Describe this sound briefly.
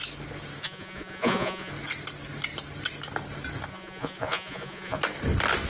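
Clear plastic food bag crinkling and rustling in the hands, with scattered small clicks and taps, over a steady low hum.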